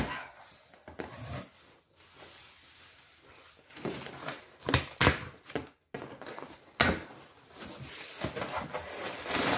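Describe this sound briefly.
Cardboard box being opened by hand: a few sharp knocks and scrapes on the cardboard as the tape is cut.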